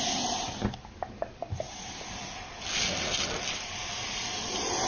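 Fingertips scratching and rubbing a crocheted yarn cover fitted over a glass, a soft hissing scratch with a few light taps about a second in and a louder scratching spell around the middle.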